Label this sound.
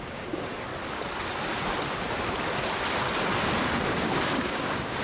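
waves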